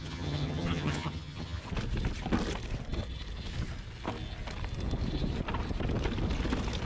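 Mountain bike descending a dirt trail at speed: wind buffeting the microphone over the rumble of tyres on dirt and roots, with frequent short clicks and rattles from the bike.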